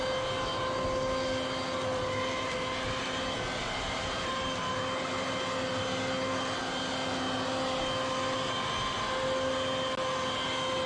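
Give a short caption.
Mac Allister MBV2800 2800 W corded electric blower vac switched on in vacuum (suck) mode: its motor and fan spin up at once to a loud, steady whine and run at full speed while it sucks up lawn debris into its bag.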